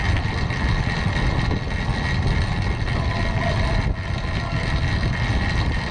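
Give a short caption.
Steady wind rush and rumble on a bike-mounted camera's microphone as a bicycle rides at about 25 mph on a wooden velodrome track, with tyre noise on the boards and a faint steady high hum over it.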